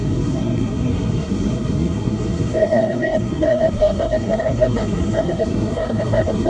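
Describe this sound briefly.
Wind buffeting the microphone over the noise of heavy surf.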